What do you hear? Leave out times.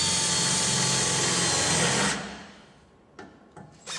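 Cordless drill with a 5/16 in (8 mm) bit drilling plug-weld holes through the outer sheet-steel panel of a car fender.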